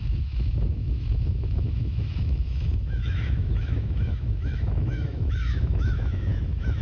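A bird giving a series of about nine short, arched calls, roughly two a second, starting about halfway through, over a steady low rumble of wind on the microphone.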